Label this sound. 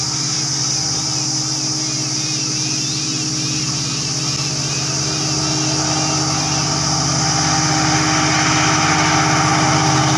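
diesel locomotive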